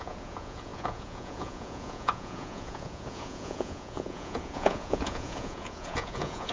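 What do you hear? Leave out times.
Scattered light clicks and taps of small hardware being handled: nuts threaded finger-tight onto CPU-cooler mounting standoffs, with the metal support bracket shifting on the motherboard.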